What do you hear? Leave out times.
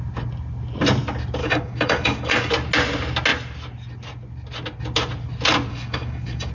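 Hand tools clicking and clinking against metal as a radiator mounting bolt is worked loose, in irregular runs of sharp clicks over a steady low hum.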